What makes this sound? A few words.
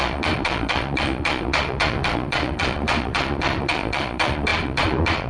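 tower clock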